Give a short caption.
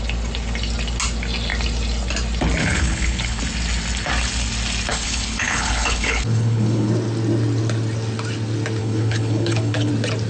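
Butter and oil sizzling in a metal wok on a gas stove.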